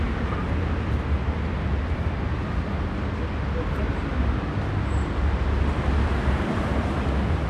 Prinzenallee, Berlin - in front of OKK (Organ of Critical Arts), traffic, passers-by.
[I used the Hi-MD-recorder Sony MZ-NH900 with external microphone Beyerdynamic MCE 82]